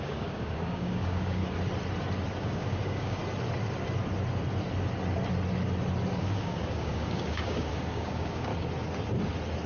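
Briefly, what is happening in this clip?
Twin Suzuki outboard motors running under throttle. Their low drone shifts in strength several times as the throttles are worked, over rushing water and wind, with a few sharp knocks.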